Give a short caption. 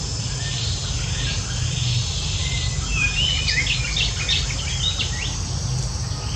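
Outdoor ambience of insects trilling steadily.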